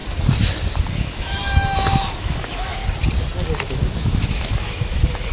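Low, uneven rumble of wind and handling on a phone microphone while walking outdoors, with faint voices of people nearby and a short, high pitched call about one and a half seconds in.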